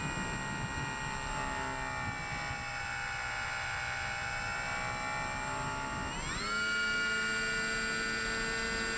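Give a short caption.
A radio-controlled model aircraft's motor and propeller, heard from a camera on board: a whining drone of several pitches over a noisy hiss. It wavers with the throttle.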